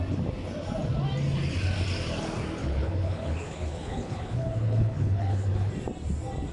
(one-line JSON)
{"title": "Cl., Medellín, Antioquia, Colombia - Salida de un Bar", "date": "2021-11-08 20:54:00", "description": "Información Geoespacial\n(latitud: 6.256802, longitud: -75.615816)\nBar\nDescripción\nSonido Tónico: Gente hablando, música, carros pasando\nSeñal Sonora: Bocinas de carros\nMicrófono dinámico (celular)\nAltura: 1, 75 cm\nDuración: 3:00\nLuis Miguel Henao\nDaniel Zuluaga", "latitude": "6.26", "longitude": "-75.62", "altitude": "1542", "timezone": "America/Bogota"}